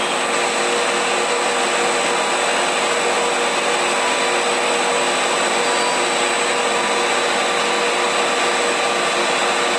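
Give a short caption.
Confectionery cooking-extruder line running: a steady machine whirr with several steady high whines over it, unchanging throughout.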